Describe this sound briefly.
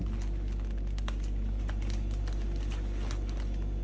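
Florist's wrapping sheets crinkling and rustling in handling as a bouquet is wrapped, in short crackly bursts over a steady low hum.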